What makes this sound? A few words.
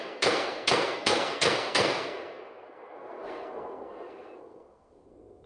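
rifle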